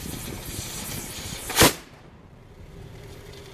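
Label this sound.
firecracker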